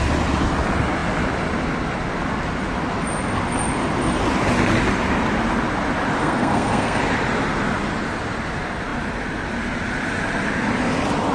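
Road traffic on a busy city street: a steady hum of cars driving past, with a few vehicles swelling louder as they pass.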